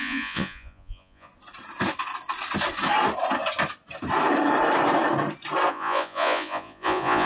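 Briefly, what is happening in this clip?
Hard toys clattering and knocking together in irregular bursts, as a pile of toys is rummaged through and handled.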